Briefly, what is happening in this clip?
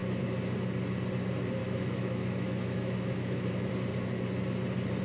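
Steady low mechanical hum with an even hiss above it.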